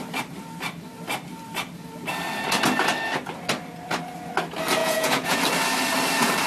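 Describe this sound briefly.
Inkjet printer running.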